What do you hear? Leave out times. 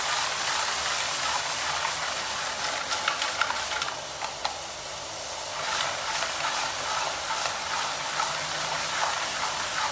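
Shellfish sizzling and crackling as they are stir-fried in a hot pan, with wooden chopsticks clicking and scraping against the pan.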